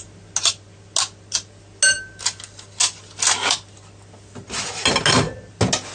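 Kitchen utensil clatter: a metal potato ricer clicking and tapping against a glass mixing bowl, with one ringing clink about two seconds in. A fork scrapes in the bowl, then a heavier clatter comes about five seconds in as the ricer is set down on a ceramic plate.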